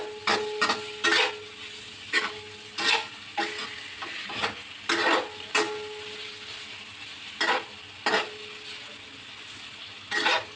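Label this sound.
stir-frying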